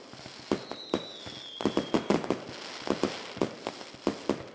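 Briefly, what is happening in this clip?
Fireworks going off in rapid clusters of sharp pops and crackles.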